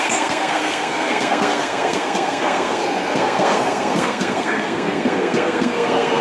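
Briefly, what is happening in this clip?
London Underground Central line train (1992 stock) running into the station, its wheels clicking over the rail joints and growing louder as it nears.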